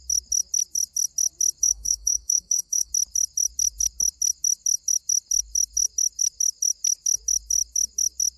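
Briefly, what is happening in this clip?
A cricket calling close by: a loud, fast, even train of high chirps that keeps going.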